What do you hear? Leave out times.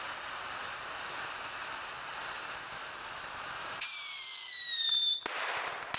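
Old 'All in One' ground fountain firework.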